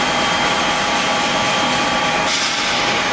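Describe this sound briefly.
Portable H-beam cutting machine running as it cuts a steel beam section: a loud, steady rushing noise with several constant whining tones.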